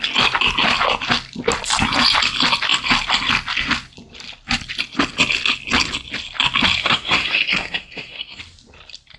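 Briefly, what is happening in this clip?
Close-miked chewing of malatang: dense runs of small clicking mouth sounds in several stretches, with pauses and a few single sharp clicks in between.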